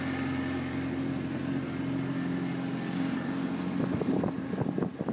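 Motorboat engine running steadily under way, a constant drone. Near the end comes a short run of sharp knocks and bumps over it.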